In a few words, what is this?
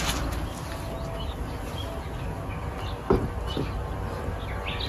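plant pot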